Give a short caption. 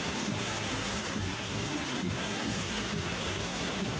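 Heavy downpour drumming on the roof and windshield of a Daihatsu Gran Max van, heard from inside the cab as a steady, dense roar of rain.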